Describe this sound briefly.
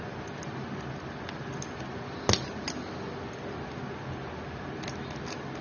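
Short metallic clicks and ticks from the pins of an adjustable case-back wrench working in the notches of a steel watch case back as it is turned.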